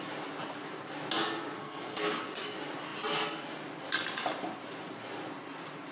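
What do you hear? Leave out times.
Stainless-steel kitchenware clanking as a steel plate used as a lid is lifted off a steel cooking pot with a metal ladle in it.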